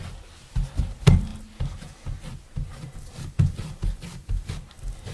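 Hands patting and pressing soft sourdough biscuit dough flat on a plastic cutting board: a quick string of soft thumps, two or three a second. There is one sharper knock about one and a half seconds in.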